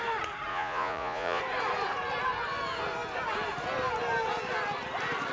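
A crowd of spectators shouting and cheering all at once, without a pause, urging on the horses during a race.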